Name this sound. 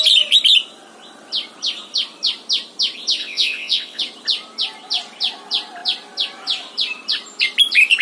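bulbul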